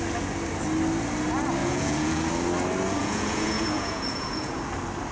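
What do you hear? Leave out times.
Town-centre street ambience: car traffic and passers-by talking.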